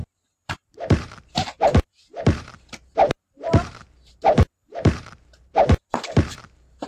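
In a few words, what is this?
slapping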